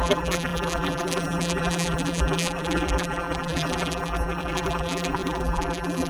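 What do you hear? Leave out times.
Hard-shell rolling suitcase being pulled.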